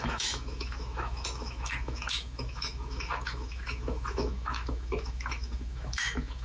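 Close-miked chewing of a mouthful of rice, with wet mouth clicks and lip smacks; a few sharper smacks at the start and one louder click about six seconds in.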